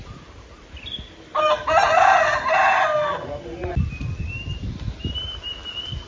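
A rooster crows once, about one and a half seconds in: one long call of a little over two seconds. After it, a faint thin high whistle rises slowly and holds.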